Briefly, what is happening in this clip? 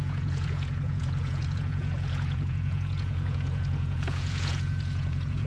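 A boat motor drones steadily at a low pitch, with small water splashes and knocks against the kayak's hull.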